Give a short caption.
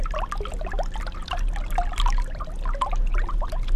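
Water sloshing and trickling as a brown bear swims and moves through it.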